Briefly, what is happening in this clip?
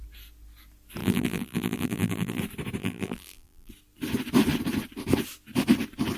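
Close-miked wooden pencil writing on lined paper.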